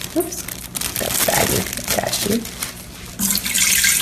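Water pouring from a bowl into the stainless steel inner pot of an Instant Pot, starting about three and a half seconds in, after a few seconds of faint handling sounds.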